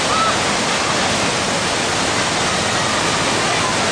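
River water rushing steadily over rocks: a loud, even rush.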